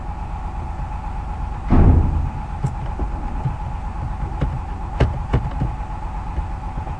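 Steady background hum with a constant high tone, broken by one loud low thump about one and a half seconds in and then a few sharp computer mouse clicks around the middle.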